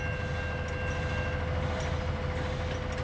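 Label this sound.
train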